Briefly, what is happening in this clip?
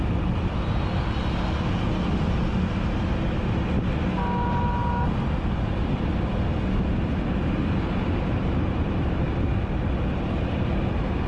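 Steady road and engine noise of a vehicle driving through city traffic, with a low steady drone underneath.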